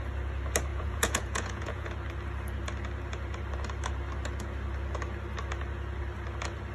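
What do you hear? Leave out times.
Glass marbles in a shallow water-filled plastic tub clicking and knocking against each other as a pet rat paws and noses through them.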